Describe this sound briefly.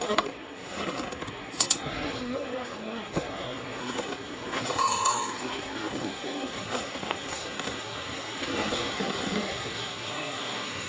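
Children and adults talking and calling indistinctly while playing in snow, with wind noise on the microphone.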